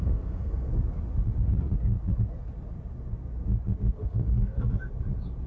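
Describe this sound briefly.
Low rumble inside a car's cabin as it drives slowly over a rough dirt road, with irregular low thumps as the car jolts over bumps.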